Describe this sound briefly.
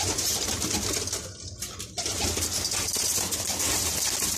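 Domestic high-flyer pigeons cooing in their loft.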